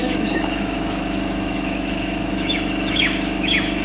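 Small birds chirping: a run of short, quick, downward-sweeping calls starting about halfway through, over a steady low hum.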